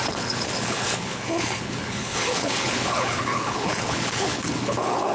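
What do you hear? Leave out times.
An infant's soft cooing and small vocal sounds, brief and scattered.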